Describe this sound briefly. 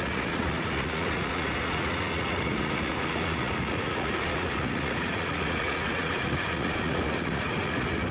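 Long freight train of tank wagons passing through at speed: a loud, steady rumble of wheels on the rails.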